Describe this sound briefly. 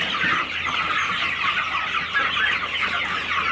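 A crowded flock of young white broiler chickens calling all at once: a dense, continuous chorus of many overlapping short cheeps and clucks.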